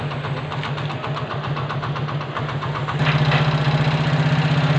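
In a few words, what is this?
motorcycle engine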